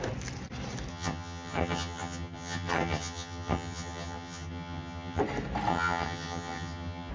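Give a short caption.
Hands handling a wooden hole-punch template and an aluminium tube on a foam RC model fuselage.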